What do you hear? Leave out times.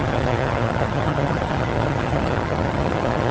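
Steady highway traffic noise from cars and tractor-trailers passing, mixed with the rumble of a freight train running by behind the highway.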